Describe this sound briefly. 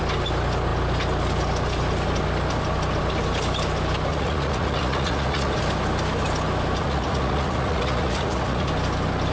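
Ford 4610 tractor engine running at a steady speed while pulling a Farmhand wheel rake, with scattered light clicks and rattles over the engine drone.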